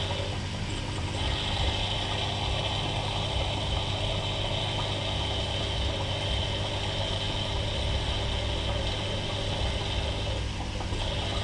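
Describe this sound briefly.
Steady electric hum of running aquarium equipment, with a constant hiss over it that dips briefly a few times.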